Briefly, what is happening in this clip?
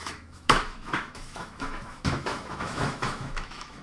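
Hockey card packs being torn open and their wrappers crinkled, with cards and hard plastic card holders handled on a counter.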